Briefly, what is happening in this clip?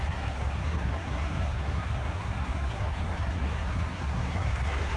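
Stormwater runoff rushing along a shallow drainage trench, a steady flowing-water noise with a low rumble underneath; the trench is overwhelmed by the volume of water running in from the neighbourhood.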